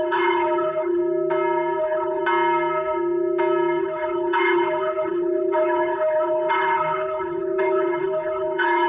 Sépeaux, France - Angelus
7PM church bells calls